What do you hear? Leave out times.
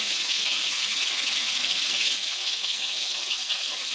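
Pot of mung bean soup boiling hard on a stove, a steady hiss of bubbling and steam.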